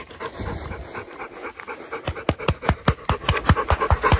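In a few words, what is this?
dog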